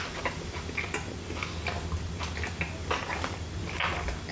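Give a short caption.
Close-up mouth sounds of a man chewing grilled steak.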